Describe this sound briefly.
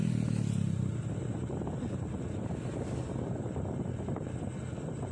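Motorcycle engine running steadily at road speed, with wind rushing over the microphone.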